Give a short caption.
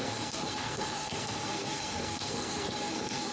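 Gram-flour pakoras frying in hot oil in a frying pan: a soft, steady sizzle with small scattered pops.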